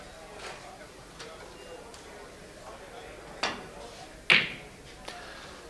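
A billiard cue tip striking the cue ball, then about a second later a louder crack as the cue ball hits the red, followed by a softer knock, over the quiet murmur of a hall.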